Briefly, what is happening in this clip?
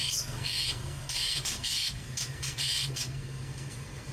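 Long-tailed shrike calling.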